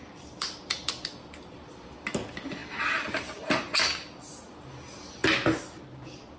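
Hard 3D-printed plastic parts clicking and knocking against each other and the tabletop as they are handled and set down: a few light clicks about half a second in, a rustle of handling, then louder knocks, with two sharp knocks near the end.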